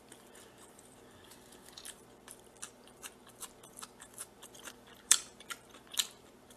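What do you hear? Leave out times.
Close-miked eating: a person chewing and biting into a burger and french fries, with sharp crisp clicks at irregular intervals. A faint steady low hum runs underneath.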